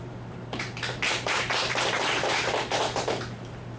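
Audience applause: a short round of clapping that starts about a second in and dies away shortly before the end.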